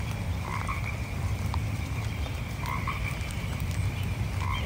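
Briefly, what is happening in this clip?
A chorus of frogs croaking.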